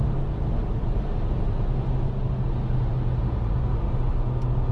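A 2007 Volkswagen Golf MK5 GTI's turbocharged 2.0-litre four-cylinder engine cruising, heard from inside the cabin as a steady low drone over tyre and road rumble.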